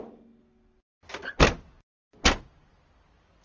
Peugeot 206 - Door Closing Ext
vehicle, peugeot, car, 207